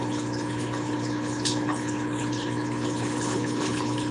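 Aquarium filter running: a steady hum with trickling water. A light knock or two about one and a half seconds in.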